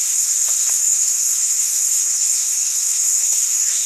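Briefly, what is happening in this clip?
Insect chorus in the forest.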